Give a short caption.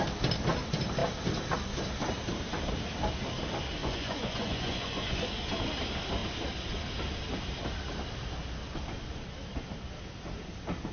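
Steam locomotive hauling a rake of coaches past at close range, with steam hissing and a run of clicks from the wheels.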